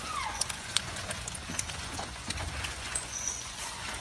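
Outdoor ambience in light rain: a steady low rumble with scattered faint taps, and a short falling bird-like call about half a second in.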